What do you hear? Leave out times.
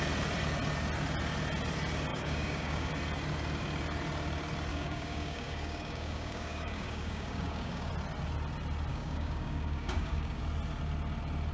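Kubota SVL75-2 compact track loader's four-cylinder turbo diesel engine idling steadily.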